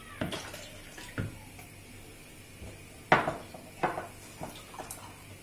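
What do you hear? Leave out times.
Milk pouring from a carton in a thin stream into a glass, with scattered small knocks and clinks.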